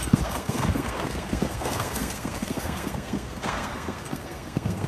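Hoofbeats of Lipizzaner stallions stepping on the sand footing of a riding arena: irregular low thuds.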